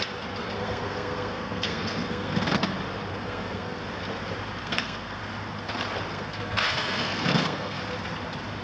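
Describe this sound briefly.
Caterpillar 374F hydraulic excavator working at demolition.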